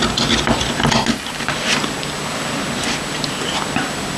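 Light metal clicks and taps as the chrome top cover of a Kodak Retina Ia camera is seated onto the body by hand: a few irregular clicks about a second in and a few more near the end.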